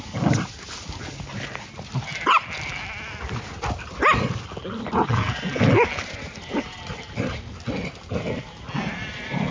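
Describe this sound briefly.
Dogs play-fighting.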